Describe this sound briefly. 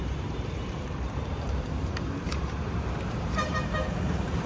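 Street traffic going by, with a steady rumble of vehicles and a few short horn toots, plus occasional clicks and rustles of brake-pad packaging being handled.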